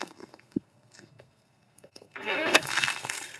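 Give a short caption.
Serrated digging knife cutting into grass turf and soil. Scattered small scrapes and clicks.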